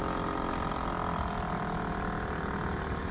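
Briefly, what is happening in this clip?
Steady mechanical whirring of a bicycle-driven cotton candy machine's spinning head, its tones wavering slightly, over street noise.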